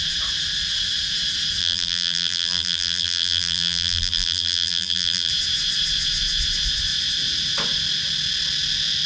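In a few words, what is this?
cicadas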